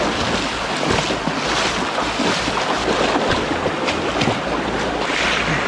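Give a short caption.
Shallow river rushing over stones, with splashing of feet wading through it and wind on the microphone.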